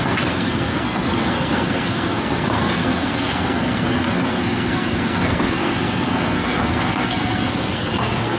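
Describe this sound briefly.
Spinning kiddie car ride running: a steady low mechanical drone from its drive.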